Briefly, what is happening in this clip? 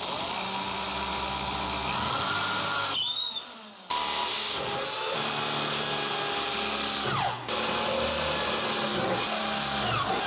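Corded electric drill boring holes through steel sheet metal for spot (plug) welds. The drill runs almost continuously, its pitch sagging and recovering as the bit bites.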